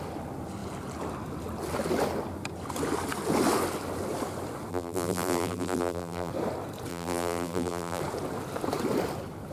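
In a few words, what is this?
jet engine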